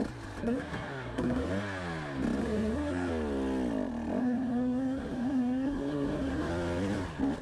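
Dirt bike engine revving up and down in repeated swells, then holding steadier high revs, as the rider works the throttle up a steep, slick climb.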